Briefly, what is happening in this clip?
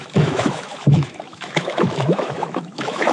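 A hooked kahawai thrashing and splashing at the surface beside a plastic fishing kayak as it is hauled in, with irregular splashes and knocks of gear and line handling against the hull.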